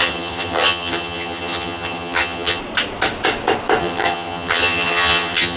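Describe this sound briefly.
Kitchen scissors snipping through giant river prawn shells and legs.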